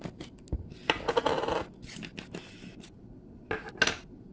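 Seasoning shakers being handled over a foil pan of squash blossoms: a string of small clicks and taps as containers are picked up and set down on a wooden counter, with a short rustling scrape about a second in and another near the end.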